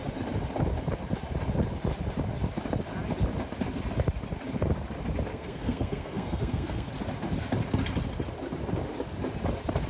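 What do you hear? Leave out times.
Sri Lanka Railways express train running at speed, its wheels clattering steadily over the rails, heard from an open window of the moving carriage.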